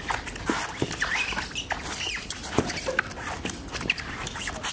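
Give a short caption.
A group of children squealing and calling out in short excited yelps, over frequent sharp clacks.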